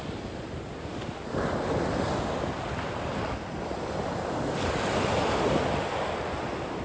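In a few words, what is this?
ocean waves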